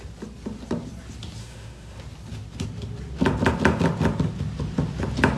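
Cloth rubbing and dabbing over a wet-painted plaster frame on a wooden table, wiping off excess paint: light scuffs and taps, sparse at first, then a quick busy run about halfway through.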